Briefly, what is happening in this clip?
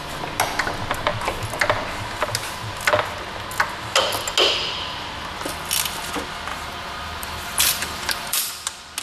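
Hand tools clinking against steel as bolts are undone on a vehicle: irregular sharp metallic clicks and taps, some ringing briefly.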